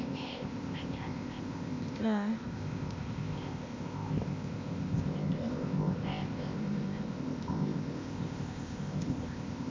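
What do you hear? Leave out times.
Indistinct background voices over a low, steady rumble like street traffic.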